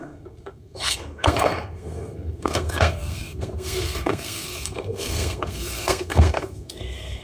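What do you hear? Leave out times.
Plastic parts of a partly disassembled Epson L361 inkjet printer clicking and knocking as they are handled by hand. The clacks are sharp and irregular.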